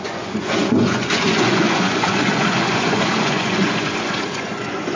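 Water running and splashing in a stainless-steel sink around a pot of boiled duck eggs, with a knock about a second in.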